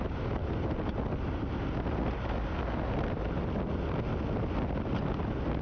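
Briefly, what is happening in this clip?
Snowmobile running steadily at trail speed, with heavy wind rushing over the microphone.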